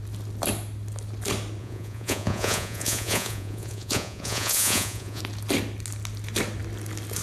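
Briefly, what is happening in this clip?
Hands kneading, stretching and squeezing a large mass of slime mixed with foam beads, making irregular sticky crackles and pops.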